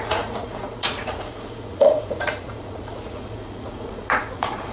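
A spatula stirring thick spinach puree in a metal pan, knocking and scraping against the pan in irregular clinks, the loudest about two seconds in.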